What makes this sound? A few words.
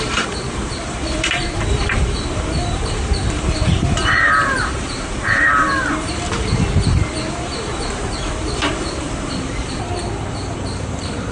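crow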